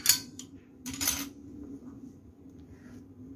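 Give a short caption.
Wooden chopsticks and a stainless steel plate clinking and knocking as tofu slices are pushed around on the plate: a handful of sharp clinks.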